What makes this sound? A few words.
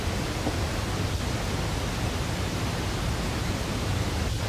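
background noise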